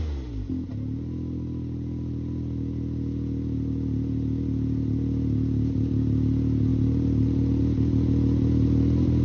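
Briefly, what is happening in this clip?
Can-Am Maverick X3 Turbo's turbocharged three-cylinder engine, breathing through an Ironclad Industries Reaper catless downpipe and valved muffler, being revved in throttle blips.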